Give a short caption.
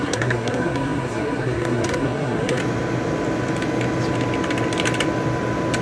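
Computer keyboard keys clicking in scattered short bursts of typing, over a steady room hum with a faint constant high tone.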